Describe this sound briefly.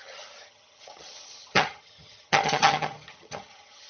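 A sharp knock.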